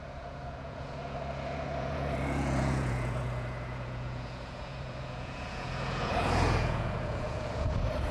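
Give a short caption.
A motorcycle's engine running past close by, along with the rush of a bunch of racing bicycles going by.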